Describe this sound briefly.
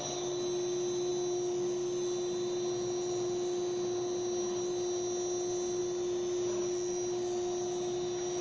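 CNC router spindle running at high speed with a steady high whine over the rush of its dust extraction, drilling rows of holes in copper-clad board.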